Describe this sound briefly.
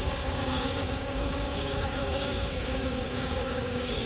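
Honeybee buzzing low and wavering as it forages among rose moss flowers, over a steady high-pitched insect chorus.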